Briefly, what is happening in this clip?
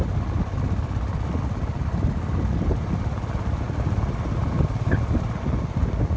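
Motorcycle riding along at a steady pace, with its engine and heavy wind rumble on the microphone.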